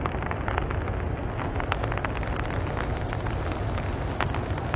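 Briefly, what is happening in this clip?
Light rain pattering on pond water: a steady hiss full of irregular sharp ticks, over a low rumble. Mixed in are the clicks of a young North American beaver chewing on a twig held in its front paws.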